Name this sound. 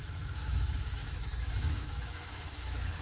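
cordless drill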